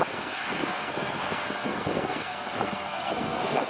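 Pauny articulated four-wheel-drive tractor's diesel engine running steadily under load as it pulls an air drill past.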